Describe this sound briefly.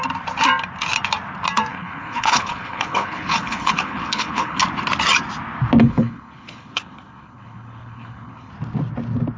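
Tin snips cutting a strip from a thin metal food can: repeated sharp metallic snips and crunches with the can rattling. They come in several bursts.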